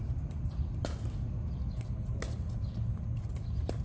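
A ball struck sharply three times during a rally, each hit a short crack about a second and a half apart, the first the loudest, over a steady low outdoor rumble.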